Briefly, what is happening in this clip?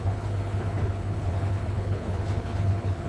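Espresso Book Machine running during the gluing stage of binding: a steady low mechanical hum with a few faint steady tones above it, no distinct knocks.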